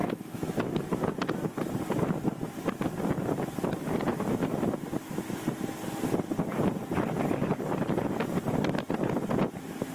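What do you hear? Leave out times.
Outboard motor of a boat running at a steady towing speed, a constant drone.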